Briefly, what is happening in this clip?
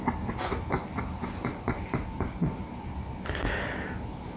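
A cat playing with a wand toy at a corrugated-cardboard scratcher: faint scuffs and light clicks of paws on cardboard and string.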